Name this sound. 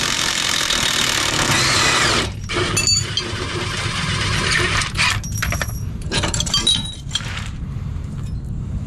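impact wrench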